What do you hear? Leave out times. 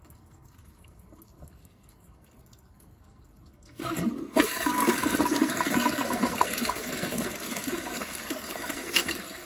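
Two toilet flushes, each sweeping a cloth towel out of the bowl.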